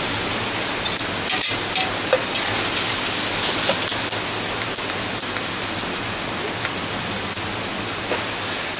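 Small campfire of twigs and sticks crackling, with scattered sharp pops, a loud cluster about one and a half seconds in, growing sparser toward the end.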